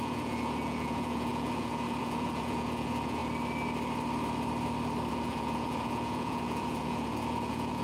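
Steady machine hum holding a couple of constant tones, with no change in pitch or level.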